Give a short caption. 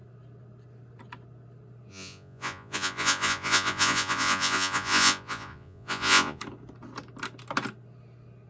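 Clamps being set on a woodworking bench: scattered clicks and knocks of clamp parts against the wood and the table.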